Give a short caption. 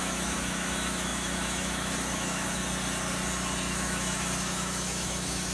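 Wood-Mizer portable band sawmill running, its band blade sawing through a squared log to cut 1x8 boards: a steady machine drone with the hiss of the cut.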